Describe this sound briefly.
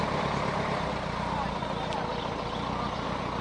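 Onlookers talking over one another, over a steady background of street and traffic noise, with a few short sharp clicks scattered through.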